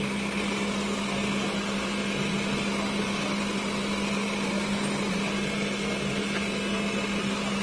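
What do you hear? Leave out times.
Xiaomi Mi Robot Vacuum running: the steady whir of its suction fan and brushes over a constant low hum.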